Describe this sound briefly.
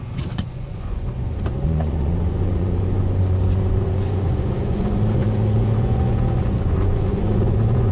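Car engine and road noise heard from inside the cabin.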